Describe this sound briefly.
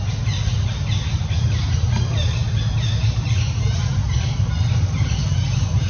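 Small birds chirping repeatedly in short, separate calls over a steady low rumble.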